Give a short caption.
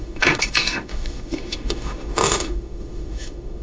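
Hard plastic clicking and rattling as the case of a plug-in remote-control mains socket is handled and taken apart, its circuit board and plug pins lifted out.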